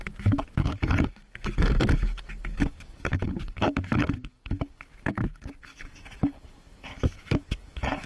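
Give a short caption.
Handling noise from a hand-held action camera: irregular knocks, taps and scrapes as it is gripped and moved.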